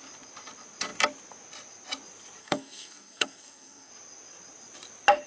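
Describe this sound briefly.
Steady high-pitched drone of insects, with scattered sharp knocks and taps.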